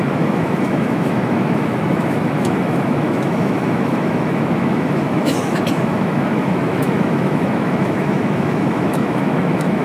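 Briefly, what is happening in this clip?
Airliner cabin noise at cruising altitude: the steady, even rush of the jet engines and airflow past the fuselage, with a few faint clicks.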